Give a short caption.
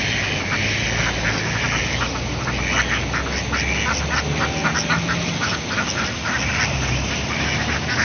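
A flock of domestic ducks, many of them Indian runners, quacking and calling on and off over the sound of the water.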